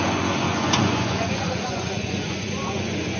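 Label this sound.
engine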